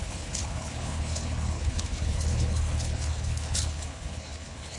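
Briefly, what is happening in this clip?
Fresh snakehead fish being cut into small pieces with a blade: a scatter of sharp clicks and clinks.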